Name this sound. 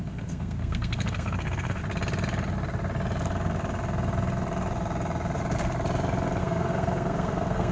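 boat engine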